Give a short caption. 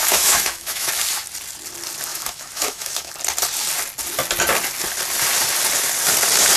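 Plastic bubble wrap crinkling and rustling as a bubble-wrapped parcel is handled and opened, its packing tape pulled and cut with scissors.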